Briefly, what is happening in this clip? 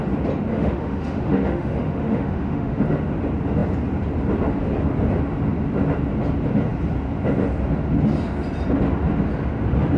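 Nagoya Aonami Line train running at speed, heard from inside the car: a steady rumble of wheels on rail with scattered clicks and knocks.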